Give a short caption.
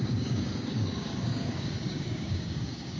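Motorcycle engines running close by in busy street traffic, with voices in the background.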